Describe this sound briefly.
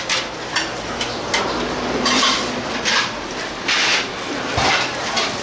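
Irregular clatter of dishes and utensils.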